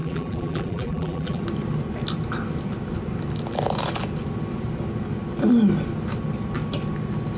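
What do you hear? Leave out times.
Crisp hard taco shells cracking as they are bitten and chewed: a few sharp crunches spaced out.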